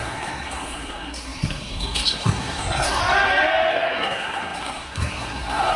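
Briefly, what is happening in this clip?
Players' voices calling and chatting in a reverberant sports hall, with a volleyball bouncing on the hardwood court.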